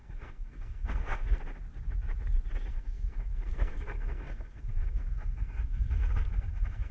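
A rock climber's heavy breathing on the wall, a few audible breaths over a steady low rumble of wind on the camera microphone.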